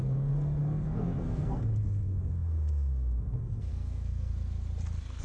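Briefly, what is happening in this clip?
Subaru WRX's turbocharged flat-four engine heard from inside the cabin, held at steady revs.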